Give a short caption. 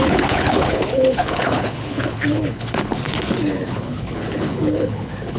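A loft full of domestic pigeons cooing continuously in a small enclosed room.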